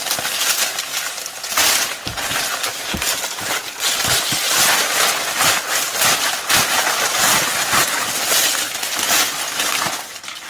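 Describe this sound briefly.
Dry palm leaves rustling and crackling as they are dragged out of a heap and gathered by hand into a bundle, with many sharp crisp clicks of stiff leaf stems.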